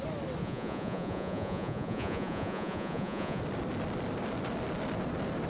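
Motorcycle engine running at steady cruising speed, mixed with heavy wind rushing over the microphone.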